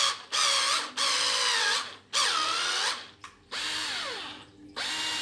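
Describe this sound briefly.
Black+Decker BDCD8 7.2V cordless drill driver run with no load in about ten short trigger bursts, each a high motor whine that spins up to a steady speed and winds down on release; it is single-speed, so every burst runs at the same pitch. After the bursts, a few light clicks and one knock follow as the bit is handled and pulled from the chuck.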